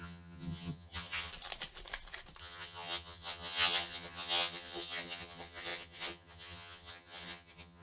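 Foil wrapper of a 2018-19 Panini Donruss basketball card pack crinkling and tearing as it is opened by hand: a run of irregular crackles, loudest around the middle.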